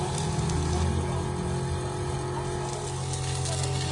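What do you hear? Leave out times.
Stick (arc) welding on a steel excavator boom: the arc crackles and sizzles steadily as the electrode runs along a plate seam. A steady low hum runs underneath.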